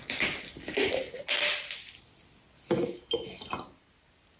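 Small plastic salt bottle being handled: a few sharp clicks and knocks as its screw cap is twisted off, then lighter clinks as it is tipped over a glass bottle of water and the salt goes in.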